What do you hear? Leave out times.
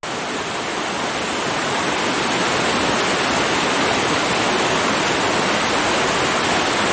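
Waterfall rushing steadily, the water plunging over rock into a pool.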